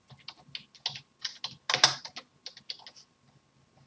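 Typing on a computer keyboard: a quick run of about a dozen keystrokes that stops shortly before the end.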